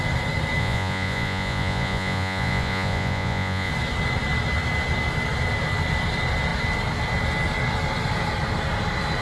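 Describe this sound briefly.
Case IH 8230 combine harvesting soybeans, its engine and threshing machinery running steadily.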